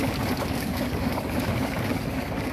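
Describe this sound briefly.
Primary jaw crusher running, a steady low rumble with dense, irregular knocking and cracking of stone being broken.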